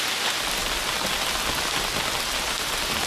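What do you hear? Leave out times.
Heavy rain pouring down in a steady, dense hiss.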